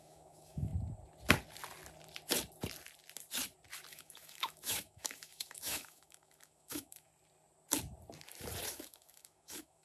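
Hands squeezing, pressing and stretching a large batch of pink and mint slime, giving irregular wet squelches and sharp crackling pops.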